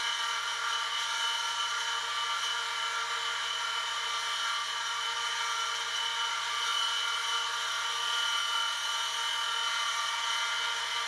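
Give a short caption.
Oil film-strength friction test rig: an electric motor switches on and spins a steel shaft against an oil-lubricated metal test sample loaded by a 1 kg weighted lever. The metal-on-metal contact gives a loud, steady, high-pitched screech over the motor's low hum, unchanging for as long as the rig runs.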